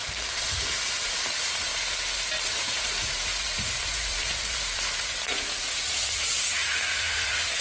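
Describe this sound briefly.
Pork belly, sausages and shrimp sizzling on a flat steel griddle: a steady frying hiss, with a few sharp clicks of steel tongs against the griddle.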